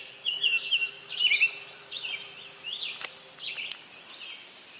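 Wild birds chirping in the forest, a busy run of short repeated calls that thins out toward the end, with two sharp clicks a little past halfway.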